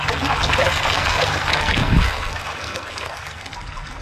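Water splashing and trickling along a moving canoe's hull and stabilizer floats, with one heavier slosh about two seconds in, gradually fading.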